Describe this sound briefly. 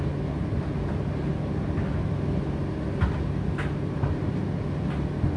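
Indesit IDC8T3 condenser tumble dryer running on high heat: a steady low motor hum and drum rumble, with irregular light clicks and knocks as the load tumbles in the drum.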